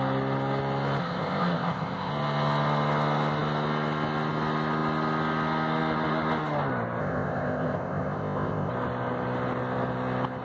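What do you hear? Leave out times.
Hero Glamour's 125 cc single-cylinder four-stroke engine pulling under full acceleration, its pitch climbing steadily.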